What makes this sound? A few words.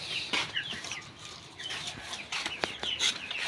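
chick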